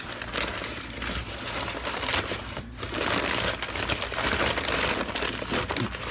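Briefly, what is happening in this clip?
Paper sack of tile adhesive being handled and crumpled, an irregular crinkling rustle of stiff paper that comes and goes as the bag's folded top is gripped and squeezed.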